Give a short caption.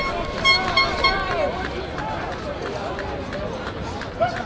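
Several people talking and calling out over one another.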